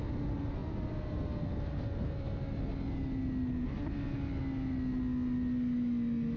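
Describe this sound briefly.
Honda CBR1000RR superbike's inline-four engine running hard onboard at track speed, its revs climbing and falling several times, with a couple of sharper jumps in pitch.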